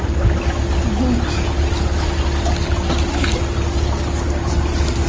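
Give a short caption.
Backyard pool ambience: a steady low rumble and hum with faint trickling water, and a few light ticks now and then as a long-poled skimmer net is worked through the water.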